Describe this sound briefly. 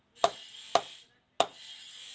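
Hand hammer striking metal fasteners into a sawmill's flat drive belt on a wooden plank: sharp, irregular taps, some of them ringing briefly.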